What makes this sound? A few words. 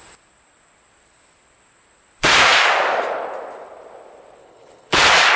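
rifle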